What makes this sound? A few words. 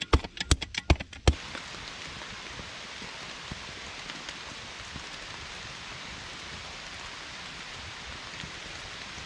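knocking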